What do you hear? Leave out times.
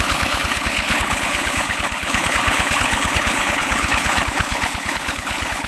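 A Peter-type single-cylinder diesel engine running steadily, driving a belt-driven tube well pump, with the rush of a heavy stream of water pouring from the pump's outlet pipe.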